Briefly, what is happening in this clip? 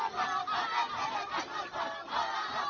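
A large group of men's voices chanting together loudly in a dahira, the Sufi devotional chant, with shouted calls over the massed voices.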